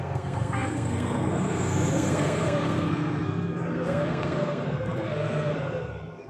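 A motor vehicle engine running in the background, its pitch rising and falling a couple of times over a steady low hum, fading near the end.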